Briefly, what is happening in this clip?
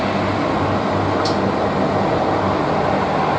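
Irish Rail 22000 Class InterCity railcar, a diesel multiple unit, pulling away from the platform.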